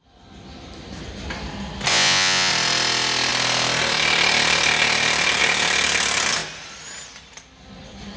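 Impact wrench running in one continuous burst of about four and a half seconds, hammering on a bolt at the front wheel hub.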